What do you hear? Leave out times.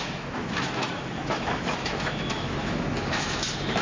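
JCB backhoe loader's bucket tearing down a brick wall and shop front: masonry, wood and sheet metal crashing and clattering with many cracks and scrapes, over the steady running of the machine's engine.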